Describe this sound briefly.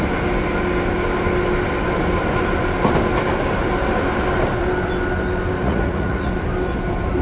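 Tobu 10030-series electric train with field-chopper control, heard from inside car MoHa 15663 while running: a heavy rumble with several steady motor and gear tones. A few sharper clacks from the wheels on the track come through.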